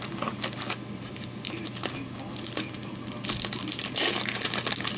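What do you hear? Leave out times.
Wrapper of a Topps UFC trading card pack being torn open and crinkled by hand.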